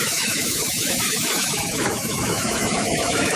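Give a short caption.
Steady factory machinery noise from a sheet-metal tank production line: an even hiss and hum with no distinct strokes.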